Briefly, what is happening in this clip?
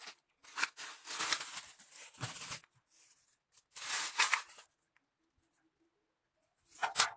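Debris and plastic scraps being swept and gathered off a tiled floor.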